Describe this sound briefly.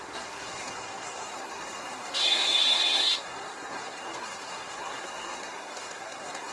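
Steady road and running noise inside a bus driving along a street.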